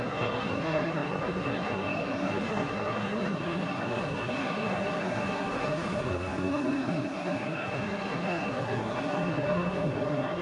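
Pratt & Whitney JT9D-7R4D turbofans of a Boeing 767 running, heard from across the airfield as a steady rumble with a constant high whine on top.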